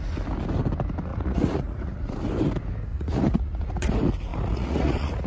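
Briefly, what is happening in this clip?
Footsteps crunching in snow at a walking pace.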